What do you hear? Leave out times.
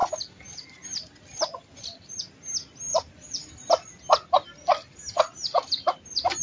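Fish being scaled against a bonti, the curved floor-mounted blade.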